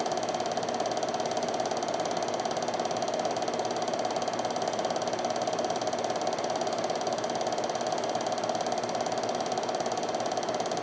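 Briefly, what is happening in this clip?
Home-movie film projector running: a steady mechanical clatter and hum that does not change.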